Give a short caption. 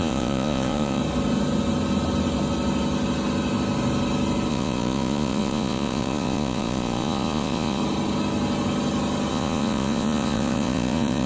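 A steady mechanical hum from a running motor, even in level and pitch throughout.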